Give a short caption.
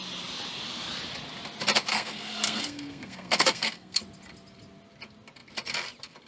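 A cordless drill running against a metal gutter as the gutter fasteners are backed out. The motor's hum shifts in pitch, and several sharp metal clicks and clanks come from the gutter.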